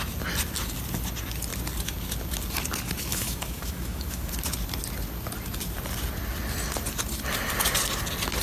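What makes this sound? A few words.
paper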